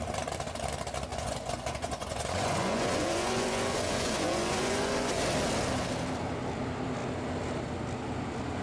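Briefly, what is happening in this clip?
An engine revving up and back down in sweeping surges.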